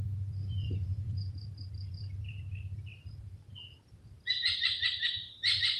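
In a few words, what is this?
bird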